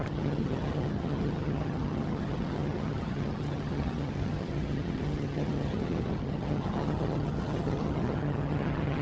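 Wind buffeting the microphone over the steady wash of surf on the beach.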